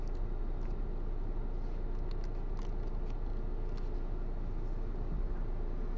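Steady road and wind noise of a moving vehicle: an even rumble with a faint steady hum and a few light ticks.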